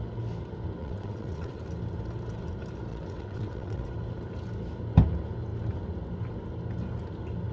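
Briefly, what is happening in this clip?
Water being added to a pan of farfalle in cream sauce and stirred with a wooden spatula, over a steady low hum. A few knocks of the spatula against the pan.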